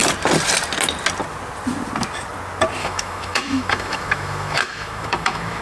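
A handful of sharp clicks and taps from fingers and a thin metal tool on the metal and plastic housing of a stop meter's ticket-printer unit as it is pressed and prodded, the loudest about three and a half and five seconds in.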